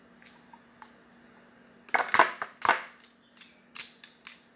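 Measuring spoon scooping honey Dijon mustard from a jar and scraping and tapping it into a glass measuring jug: a few faint clicks, then about two seconds in a quick run of sharp scrapes and knocks, several to a second.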